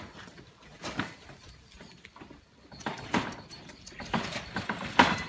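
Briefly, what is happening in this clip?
Several stray dogs eating together from a metal bowl on gravel.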